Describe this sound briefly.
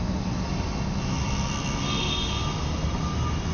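Road traffic running past on the highway.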